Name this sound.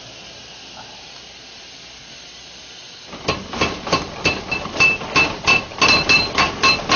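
forging hammer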